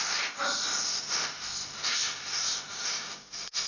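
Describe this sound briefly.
Hands working pizza dough on a silicone baking mat: soft rubbing, patting and rustling of a plastic film over the dough, in a string of short irregular strokes.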